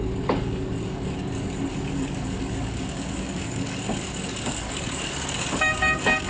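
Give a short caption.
Small motorized rail cart's engine running steadily.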